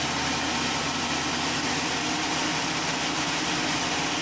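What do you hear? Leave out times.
2003 Chevy Silverado's 6.0 L V8 engine running steadily, held above idle. It grows gradually louder.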